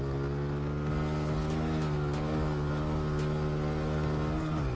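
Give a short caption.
Honda CRF125F's small four-stroke single-cylinder engine running under throttle.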